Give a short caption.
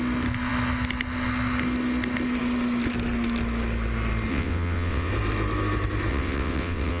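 On-board sound of a motorcycle engine running at road speed, with wind rushing over the bike.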